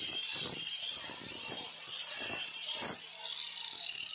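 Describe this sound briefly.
Angle grinder grinding the edge of a granite stair tread to shape its molding, a rough, high-pitched grinding noise with uneven scrapes.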